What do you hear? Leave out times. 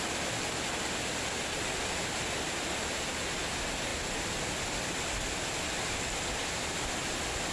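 Steady rain falling: an even, unbroken hiss, with no single drops standing out.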